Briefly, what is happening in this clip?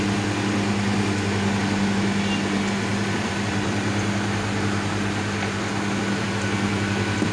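Idling engine: a steady, even low hum.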